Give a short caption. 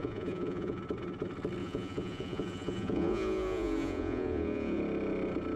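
Engine of a 1981 Suzuki PE250, an air-cooled two-stroke single, running close up, its revs rising and falling again and again with the throttle.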